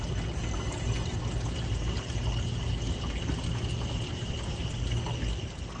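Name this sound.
draining coolant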